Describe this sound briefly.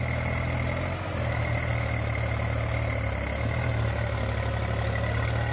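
Tractor diesel engines running hard as a Swaraj 744 FE tows a Mahindra 265 DI stuck in slippery mud by a rope.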